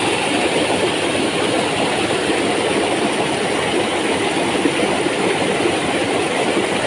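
Small waterfall on a mountain stream, water rushing and splashing steadily over rocks; a noisy, unbroken rush.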